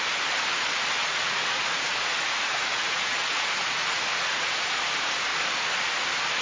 L'Aquila, Fontana delle 99 Canelle - 2017-05-22 06-99 Cannelle
L'Aquila AQ, Italy, 22 May 2017